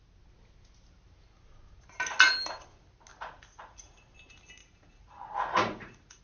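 Loose metal hardware clinking and rattling: a sharp, ringing clink about two seconds in, then a longer, softer rattle about five seconds in.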